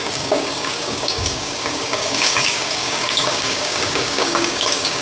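Sliced onions frying in hot olive oil: a steady sizzle with scattered small pops and crackles.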